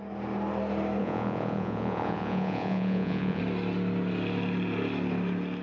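An engine running steadily at an even, unchanging pitch, fading in just after the start.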